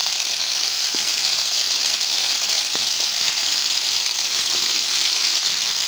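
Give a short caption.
Ground fountain firework spraying sparks.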